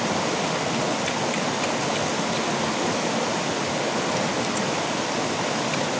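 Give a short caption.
Steady rushing of a small rocky stream flowing over stones.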